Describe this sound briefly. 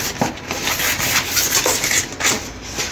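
Thin card box flaps being folded and pressed into place by hand: rustling and rubbing of card against card and the cutting mat, with several sharp crackles as the creased board bends.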